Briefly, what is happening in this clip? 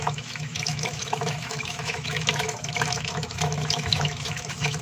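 Tap water running into a basin of water, splashing as tomatoes are rubbed and rinsed under the stream. The flow gets louder for a moment.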